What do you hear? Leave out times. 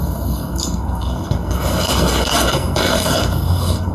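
Eating sounds: a metal fork clicking and scraping against plastic food containers.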